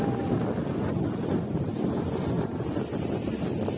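Strong wind buffeting the microphone in a loud, rough, continuous rumble, with storm waves surging and breaking against a seawall underneath.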